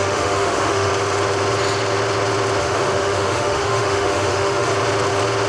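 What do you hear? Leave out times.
A machine running steadily with a constant, unchanging hum and a steady tone, like an electric motor under even load.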